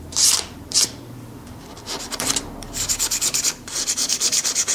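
A hand wiping and rubbing across the cast-iron guideways of a lathe saddle, clearing off grime and brass swarf. A couple of short swipes come first, then a quick run of back-and-forth strokes, several a second, from about three seconds in.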